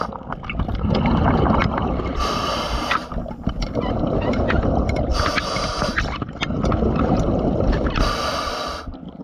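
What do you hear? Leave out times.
A scuba diver breathing underwater through a regulator.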